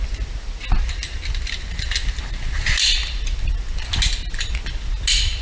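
Sharp metallic clicks and rattles from rope-access hardware (carabiners, descender) knocking against a sheet-metal ventilation duct while a worker lowers himself into it, with four louder clinks about a second apart over a steady low hum.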